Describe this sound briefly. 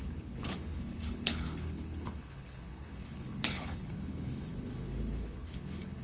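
Metal spatula scraping and clacking against a large metal wok while stir-frying noodles and vegetables.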